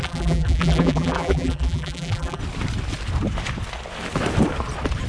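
Horses' hooves stepping on a muddy dirt trail, a loud, irregular run of low thuds.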